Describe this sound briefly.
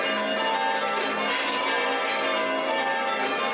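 A ring of church bells (tenor 8-3-3 cwt) being rung down in peal: the bells strike one after another in continuous, steady rounds as they are lowered together, heard from the ringing chamber below.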